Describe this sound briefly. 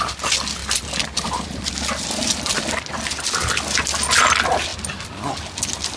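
Several dogs jumping at and tugging on a wooden stick, their paws scrabbling and crunching on gravel, with short dog whines and vocal noises among the scuffling.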